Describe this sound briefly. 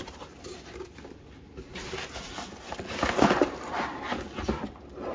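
Packaging being handled while a cardboard box is unpacked: sharp knocks of cardboard flaps and packing foam.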